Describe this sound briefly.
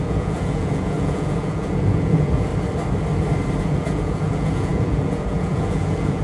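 Hot-air rework station blowing steadily while reflowing a chip on a Nintendo Switch motherboard, a constant airy rush with a faint high whine and a low hum.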